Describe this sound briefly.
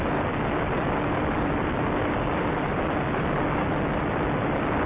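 Electric motor and propeller of a Dynam T-28 Trojan RC model plane running steadily in flight, heard from an onboard camera through heavy wind noise.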